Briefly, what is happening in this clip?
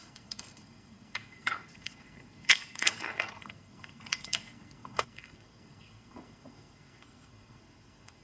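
Food packaging handled on a counter: a string of sharp clicks, taps and crinkles as a milk carton and a plastic yogurt cup are handled and set down and the cup's plastic lid is pulled off.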